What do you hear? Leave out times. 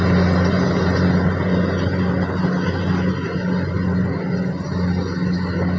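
Kubota DC-70G crawler combine harvester running under load as it cuts rice: a steady diesel engine hum mixed with the noise of its cutter and threshing drum.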